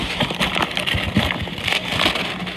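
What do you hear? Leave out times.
Chicken and rice frying in a pan: a sizzling hiss with scattered clicks and scrapes as a utensil stirs against the pan.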